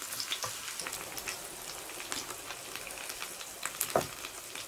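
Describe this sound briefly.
Battered tara-no-me shoots deep-frying in oil in a small pan.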